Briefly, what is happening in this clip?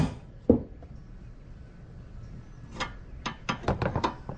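Irregular metal clinks and knocks of a wrench and 24 mm socket being fitted to and worked on the bolt of a ball joint separator tool under the car's front suspension, with a few quick clicking runs.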